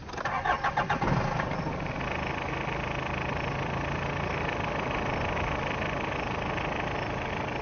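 Hyundai Santa Fe SUV's engine cranked by the starter for about a second, then catching and settling into a steady idle.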